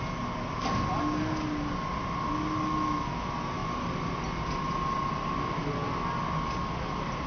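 Electric scooter running, its motor giving a steady whine over low rolling rumble, with a lower hum that comes and goes a few times.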